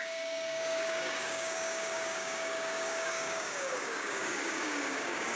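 A Simbo canister vacuum cleaner running steadily, its motor whine over a rush of air. About two-thirds of the way through, the whine falls steadily in pitch.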